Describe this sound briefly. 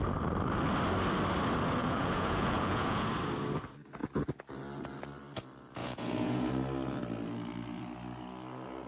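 Drag-race engines running loud at full throttle.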